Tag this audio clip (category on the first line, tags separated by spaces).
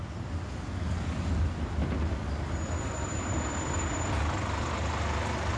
Sound effects > Vehicles
vehicle bus